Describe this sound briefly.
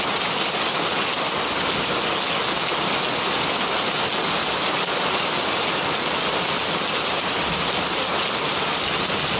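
Steady rain falling on forest foliage: an even hiss with scattered faint drop ticks.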